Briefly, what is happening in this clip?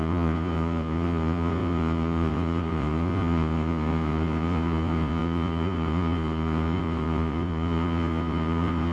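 Truck-mounted crane's diesel engine running steadily at a constant speed, a low hum with a steady higher whine over it, while it works the lift.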